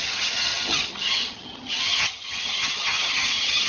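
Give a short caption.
Remote-control toy spider's small electric motor and gears whirring as it walks.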